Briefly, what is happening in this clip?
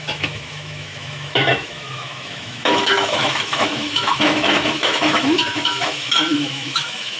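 A spatula stirring and scraping in a cooking pot of masala frying in hot oil, with sizzling.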